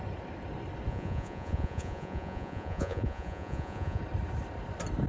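Steady low rumble of an idling tractor engine, with a few light clicks as the Case square baler's twine knotter is worked by hand to clear jammed string.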